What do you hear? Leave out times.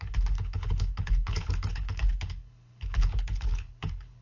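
Typing on a computer keyboard.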